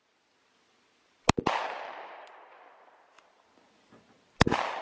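Two 9mm shots from a Glock 43 subcompact pistol, about three seconds apart, each followed by a long echo that dies away over about a second.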